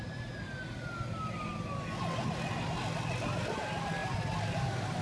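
Several police escort sirens sound at once: slow wails rise and fall, and a fast yelp joins about two seconds in. Underneath is the low, steady rumble of the escort's motorcycle and vehicle engines.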